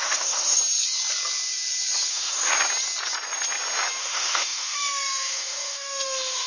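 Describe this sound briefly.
Cordless drill running as it bores pilot holes into a wooden deck railing: a steady, hissing whir with a motor whine that falls in pitch early on and later holds steady.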